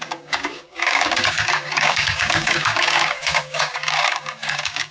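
Rapid, irregular typing clicks over a low hum, a few at first and then a dense run from about a second in, cutting off suddenly at the end.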